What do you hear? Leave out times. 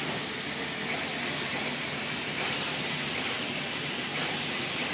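Automatic through-hole component insertion machine running: a steady, loud, hiss-like machine noise with no clear rhythm.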